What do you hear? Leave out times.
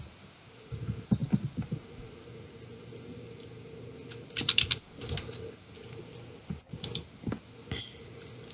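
Computer keyboard typing in short bursts of quick keystrokes, with pauses between the bursts.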